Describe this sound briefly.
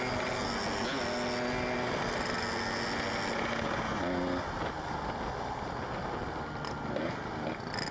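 Yamaha RX-King 135cc single-cylinder two-stroke motorcycle engine running while riding.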